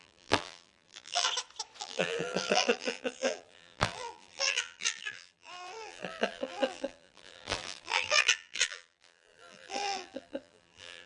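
A six-month-old baby laughing in repeated high-pitched bursts, with a few sharp smacks in between.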